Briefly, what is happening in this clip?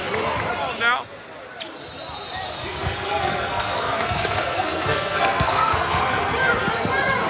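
Basketball game sound in a gym: spectators and players talking and calling out over a ball bouncing on the hardwood floor.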